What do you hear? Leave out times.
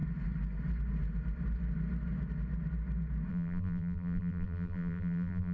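Engine of a 1600 cc class jokkis race car running hard, heard inside the stripped cabin while driving on the ice track.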